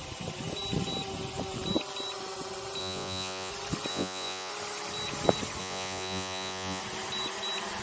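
DJI remote controller beeping during Return to Home: short high beeps repeating regularly, about twice a second. Under them, the faint steady hum of the DJI Air 2S's propellers overhead, with a few light handling knocks on the controller.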